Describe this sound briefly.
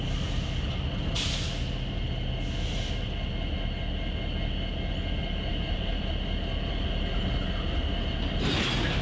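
Canadian National diesel-electric locomotives running light at low speed, a steady engine drone with constant tones.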